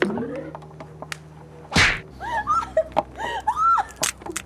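Playful scuffle between young people: a sudden burst of noise about two seconds in, then a run of short high-pitched squeals and laughter, with a few sharp clicks.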